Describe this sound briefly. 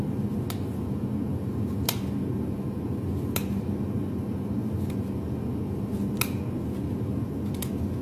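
Hoof nippers snapping through an overgrown horse's hoof wall.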